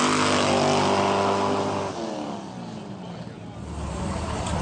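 V8 muscle car engine revved hard, rising quickly, held high for about two seconds, then dropping off. After a brief lull it settles into a low rumble near the end.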